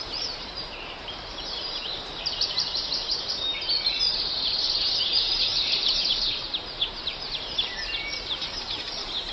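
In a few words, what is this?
birds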